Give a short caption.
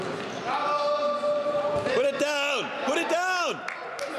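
Echoing din of a youth indoor football game in a sports hall: children shouting and calling, with the ball being kicked and thudding off the floor and side boards.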